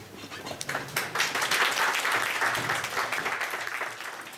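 Audience applauding: clapping swells about a second in, holds, then thins out near the end.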